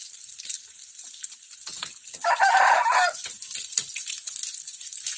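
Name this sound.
chicken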